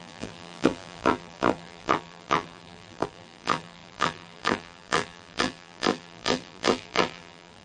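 A hammer nailing a wooden board onto a small wooden table frame: a steady run of about fifteen sharp blows, about two a second, with a short pause near the middle.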